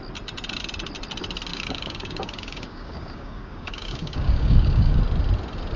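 Road bike's rear freewheel hub ticking rapidly as the wheel turns without pedalling, for about two and a half seconds before it stops. A louder low rumble follows near the end.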